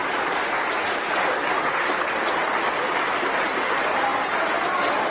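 Members of Parliament applauding in the debating chamber: many people clapping at a steady level.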